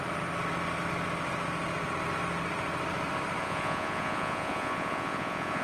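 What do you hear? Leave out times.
New Holland T7.245 tractor's six-cylinder diesel working under load while pulling a Lemken reversible plough, with a steady whine over the engine note. It grows steadily louder as the tractor comes closer.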